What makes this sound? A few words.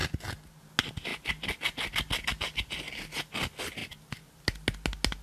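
eyeshadow scraping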